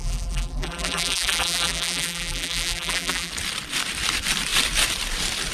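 Close rustling and crinkling of grass and dry leaf litter as hands part the stems to cut a mushroom with a knife, loudest about a second in, then softer and continuing.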